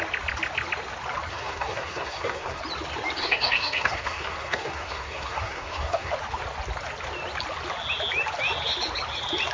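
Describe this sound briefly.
Small rocky forest stream babbling over low cascades, with birds chirping and calling throughout. Several fast pulsed trills come through.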